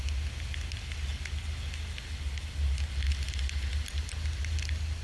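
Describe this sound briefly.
Wind buffeting the microphone as a steady low rumble, with faint, scattered crackles and pops.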